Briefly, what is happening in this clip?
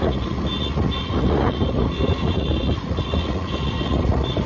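Wind rushing and buffeting over the microphone of a moving motorcycle, with engine and road noise underneath.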